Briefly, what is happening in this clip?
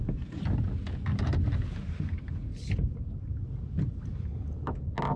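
Irregular knocks and thumps on a small fishing boat at sea, over a steady low rumble.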